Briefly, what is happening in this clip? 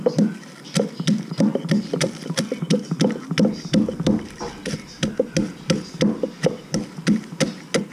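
Wooden pestle pounding frozen chili peppers with salt in a deep mortar, crushing them for a chili dipping sauce.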